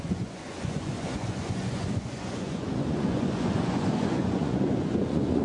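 Small Baltic Sea waves breaking and washing up on a sandy shore, with wind buffeting the microphone. The rumble grows louder about three seconds in.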